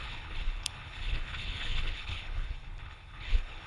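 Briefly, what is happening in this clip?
Wind buffeting the microphone of a camera on a mountain biker riding fast down a dirt trail, with the hiss of tyres on the packed dirt. The rush is steady and eases briefly a few times.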